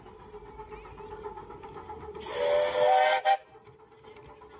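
Miniature steam locomotive's whistle giving one loud blast of just over a second, several tones sounding together over a hiss of steam, ending with a short extra toot.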